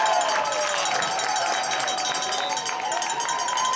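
Spectators yelling at a lacrosse game, several voices holding long drawn-out shouts over crowd noise, with short clicks.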